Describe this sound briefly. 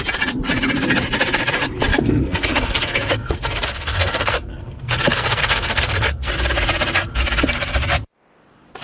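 Bristle brush scrubbing a wheel and tire coated in cleaner, a run of quick scraping strokes.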